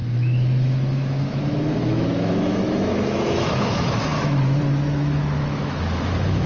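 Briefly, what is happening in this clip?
High-performance car engines, among them an Audi R8 and a Mercedes CL63 AMG, accelerating hard one after another. The pitch climbs steeply again and again and drops back at each gear change.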